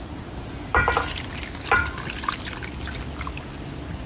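Teriyaki marinade poured from a stainless steel saucepan onto sliced flank steak in a stainless steel bowl, with two sharp metal clinks about one and two seconds in.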